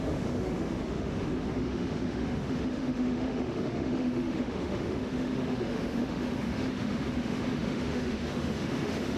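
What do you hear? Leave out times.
Steam locomotive hauling a passenger train away under power, its exhaust chuffing in quick, even beats.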